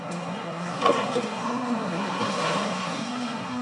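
Soundtrack of a documentary video played through a church sanctuary's speakers: steady low sustained tones that change pitch a couple of times, with a sharp accent about a second in.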